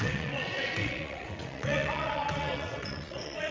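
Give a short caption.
Basketball bouncing on a hardwood gym floor during play, mixed with shouting voices of players, coaches and spectators, echoing in a large hall.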